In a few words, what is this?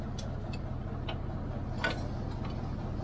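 metal tools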